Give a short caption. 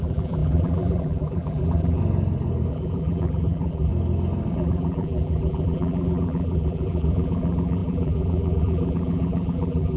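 Detroit Diesel 6-71 two-stroke inline-six diesel of a 1973 American LaFrance Pioneer fire engine running steadily.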